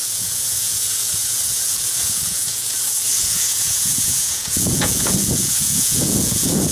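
Raw ground-chuck burger patties sizzling steadily on a grilling stone heated to about 400°F, with a few soft low knocks in the second half.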